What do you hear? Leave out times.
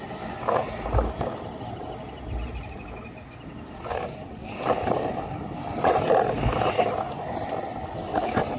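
Scooter wheels rolling over a concrete footpath, a steady rolling noise broken by irregular knocks as the wheels cross joints and cracks in the pavement.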